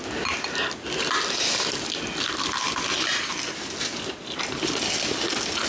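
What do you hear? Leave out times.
Cutlery clinking and scraping against bowls and plates as food is eaten, a scatter of short sharp clicks.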